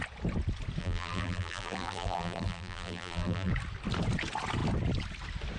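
Wind buffeting the microphone in uneven gusts over choppy lake water against a bass boat's hull.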